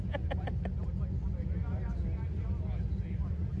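Classic custom car's engine rumbling steadily at low speed as the car rolls past, a deep, continuous low exhaust note.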